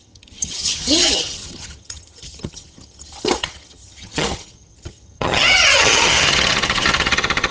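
Horror-film soundtrack: soft rustling and a few separate taps, then about two-thirds in a sudden loud burst with a falling glide and rapid fluttering pulses that keeps going.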